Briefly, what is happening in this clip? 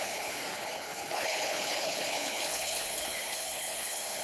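A DeWalt DCS365 18V cordless mitre saw cuts through a length of softwood stud timber.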